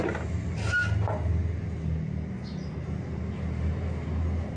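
A few brief clatters and a click of kitchen utensils against a dish in the first second or so, then a steady low rumble in the background.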